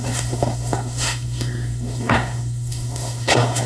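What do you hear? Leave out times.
Cardboard trading-card hanger boxes being handled and set on a tabletop.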